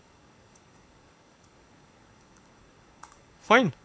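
A few faint computer keyboard clicks over near silence, with one sharper keystroke about three seconds in: the keys that save and close a vi file and return to the command prompt.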